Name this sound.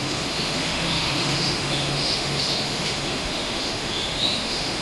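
bird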